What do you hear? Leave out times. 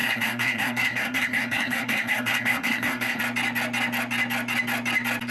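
Milling machine fly cutter taking a roughing pass of about three and a half thousandths across a cast iron vise base.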